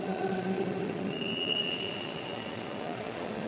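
Steady rumble and hum of idling cars and traffic at a busy curb, with a thin high-pitched whine in the middle.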